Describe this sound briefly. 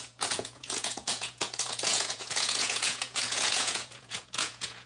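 Cardboard hanger box of trading cards being torn open and its packaging crinkled.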